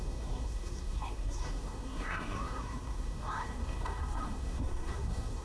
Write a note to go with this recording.
Binaural recordings. I suggest to listen with headphones and to turn up the volume. This is the soundscape from Anton's House, a guy who hosted me for free in Medvezhyegorsk. Recordings made with a Tascam DR-05 / by Lorenzo Minneci